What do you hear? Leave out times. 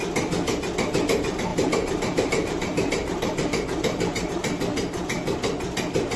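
Big vintage Dutch multi-cylinder diesel engine running steadily with a rapid, even firing beat.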